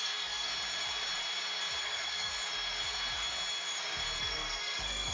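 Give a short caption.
Cordless drill with an HSS-Co twist drill bit boring into a metal flat bar, the motor whining steadily under load.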